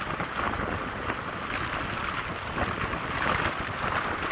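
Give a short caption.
Steady rushing noise on a moving motorcycle, with no clear engine note, and a few brief louder spikes along the way.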